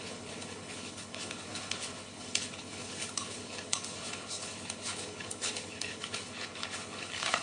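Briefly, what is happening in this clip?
Screwdriver turning the screw of a metal earth bonding clamp on a copper water pipe: scattered small metallic clicks and scrapes.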